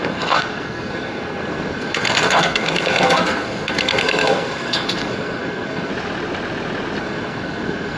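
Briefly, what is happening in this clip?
Cordless electric winch running steadily, paying out cable to lower a boat trailer down a steep ramp, a fast even motor-and-gear buzz.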